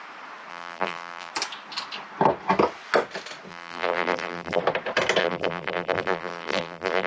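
Clicks, knocks and rattles of battery cables and terminal hardware being handled while they are connected to a battery's terminals. Irregular sharp knocks begin about half a second in and come thick and fast from about halfway through.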